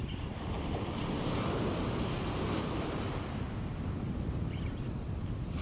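Ocean surf breaking and washing up a sandy beach close by, a steady loud rush that swells partway through, with wind buffeting the microphone.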